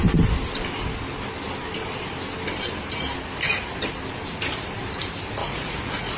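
Noodles being slurped at the start, the loudest sound, then scattered light clicks of metal forks against ceramic plates.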